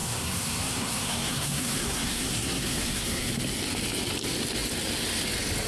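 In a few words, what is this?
jeep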